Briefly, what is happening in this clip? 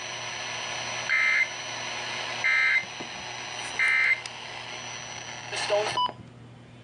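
Weather alert radio relaying an Emergency Alert System end-of-message code over the FM broadcast hiss.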